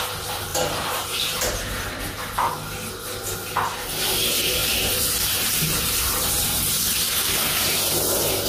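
Water spraying from a handheld shower head onto a marmot's wet fur in a sink. The spray's hiss starts about halfway through; before that there are only a few faint taps.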